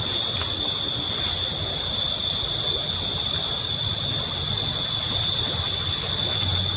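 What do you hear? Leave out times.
Steady, high-pitched insect chorus.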